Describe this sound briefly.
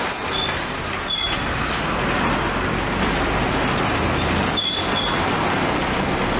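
Vintage tramcar running along street track, heard from inside the cab: a steady low rumble of the motors and wheels on the rails.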